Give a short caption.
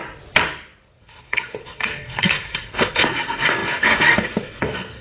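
Chinese cleaver chopping through a raw whole chicken's leg joints onto a wooden cutting board: a string of sharp knocks.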